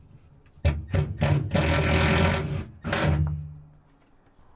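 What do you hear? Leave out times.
Cordless drill working up into the steel of the van's underside and sidestep bracket for self-tapping screws.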